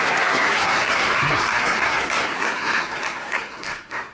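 Audience applause that thins to a few scattered claps and fades out near the end.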